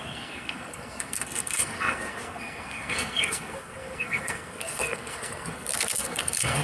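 Small birds chirping faintly and intermittently. Several sharp clicks come near the end as a knife cuts through kohlrabi stems and leaves.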